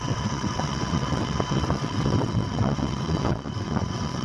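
Motorbike engine running at road speed, with wind rumbling over the microphone while riding.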